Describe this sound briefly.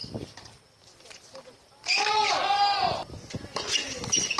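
A tennis rally on a hard court: sharp racket-on-ball strikes and foot noise.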